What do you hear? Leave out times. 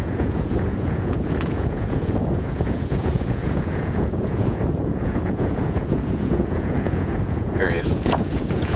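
Strong wind buffeting the microphone as a dense low rumble.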